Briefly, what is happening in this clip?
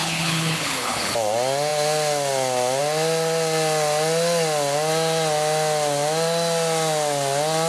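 Gas chainsaws running at high revs as they cut through fallen tree trunks and limbs. The engine pitch dips and recovers again and again as the chain bites into the wood and clears it.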